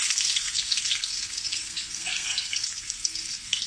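Chopped red onion sizzling in hot coconut oil in a wok, a dense hiss with scattered spitting crackles, loudest at first and easing a little.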